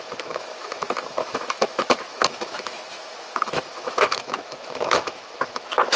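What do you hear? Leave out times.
Sharp clicks and light taps of hand work on a plastic lamp head, with small tools and parts handled.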